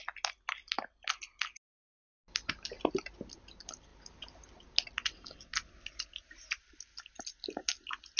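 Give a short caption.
A cat eating from a ceramic plate, close to the microphone: quick wet smacking and chewing clicks.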